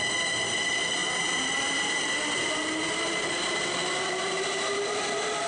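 Kaohsiung MRT Red Line train pulling out of the station and accelerating. Its motors give a whine that climbs steadily in pitch from about one and a half seconds in, over the steady rumble of the cars rolling past.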